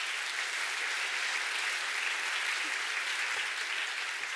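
An audience applauding after a talk, a steady clapping of many hands in a large hall.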